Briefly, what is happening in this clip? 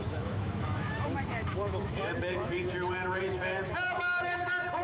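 Voices of people gathered around.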